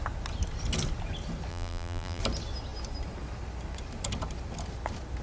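Small scattered clicks and taps as a wind indicator is fitted by hand onto the top of a wooden mast, over a steady low rumble of wind on the microphone.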